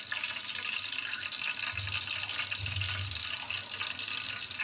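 Hot oil sizzling steadily in a metal pot, with whole spices and bay leaves frying in it. A low rumble comes in briefly about two seconds in.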